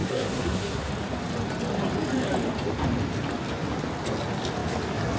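City street ambience on a wet night: a steady mix of traffic on the damp road and passers-by talking in the background, with no single sound standing out.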